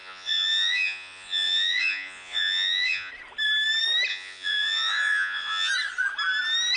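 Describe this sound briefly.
Birdsong.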